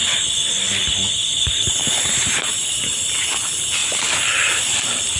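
Crickets chirping steadily in a high-pitched chorus, with one sharp click about two and a half seconds in and a few softer ticks.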